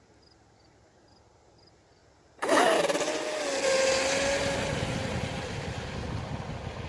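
A Pro Boat UL-19 radio-controlled hydroplane running at speed. Its brushless electric motor gives a high whine over the hiss of the hull and spray on the water. The sound cuts in suddenly about two and a half seconds in, drops slightly in pitch, then holds steady and fades as the boat runs away.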